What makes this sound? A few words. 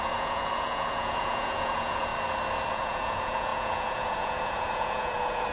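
air fryer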